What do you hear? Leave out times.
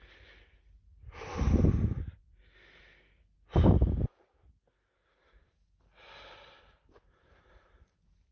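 A person breathing heavily close to the microphone: a run of loud breaths and puffs.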